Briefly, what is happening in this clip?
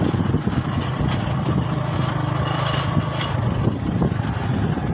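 Motorcycle engine running while riding over a dirt track.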